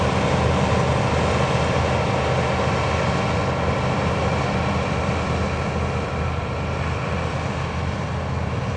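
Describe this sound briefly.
New Holland TX36 combine harvester running steadily while harvesting wheat.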